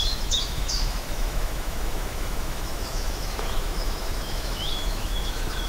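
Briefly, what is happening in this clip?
Woodland songbirds.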